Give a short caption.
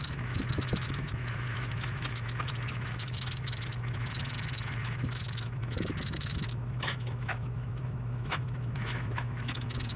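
Metal clinks and rattles of hand tools and bolts as a rear cover is fitted to a Chevy 12-bolt differential, with about four short bursts of rapid clicking spread through, over a steady low hum.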